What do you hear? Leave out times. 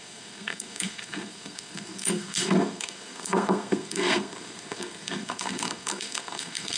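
Fingernails picking and scratching at the protective plastic film on a Samsung camcorder's flip-out screen: irregular small clicks and scrapes.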